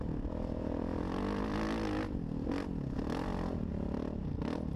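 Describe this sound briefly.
Kawasaki KX450F single-cylinder four-stroke dirt bike engine running under load on a trail ride, its revs rising and falling with the throttle. Frequent sharp clatters and knocks from the bike over rough ground are mixed in.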